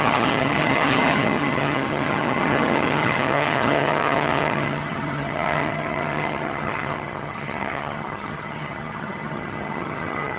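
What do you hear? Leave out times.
An Airbus A319-111's twin CFM56-5B turbofans at climb power as the airliner passes overhead and flies away.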